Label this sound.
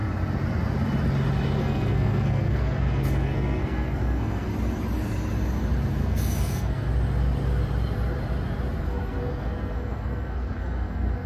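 diesel locomotive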